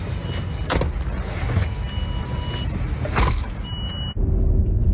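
Knocks and handling noise as people climb into a Ford SUV, with a thin high tone sounding on and off. About four seconds in the sound cuts suddenly to the low, steady rumble of the vehicle on the move, heard from inside the cabin.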